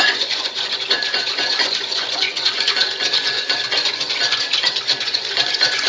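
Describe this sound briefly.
Wire whisk beating gelatin dissolved in hot water in a glass bowl.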